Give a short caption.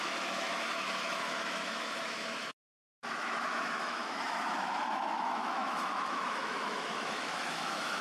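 Road traffic.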